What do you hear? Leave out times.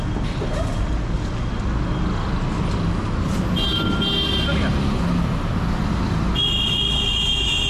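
Steady low rumble of vehicle engines and road traffic.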